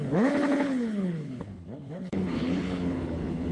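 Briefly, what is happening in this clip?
Motorcycle engines running steadily as a large group rides together.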